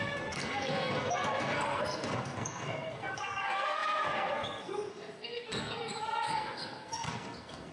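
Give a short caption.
A basketball bouncing on a hardwood gym floor as it is dribbled, among voices calling out almost continuously, echoing in a large sports hall.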